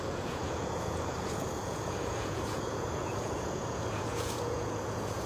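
Crickets and other insects trilling steadily in tall grass, a thin, high, unbroken chorus, with a few faint footsteps or rustles.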